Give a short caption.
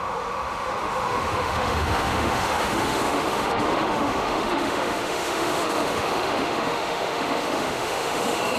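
Seibu Railway electric train passing close by.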